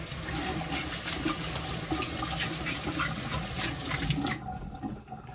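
Kitchen faucet running into a stainless steel sink, the stream splashing over hands rinsing string beans. The water shuts off a little over a second before the end.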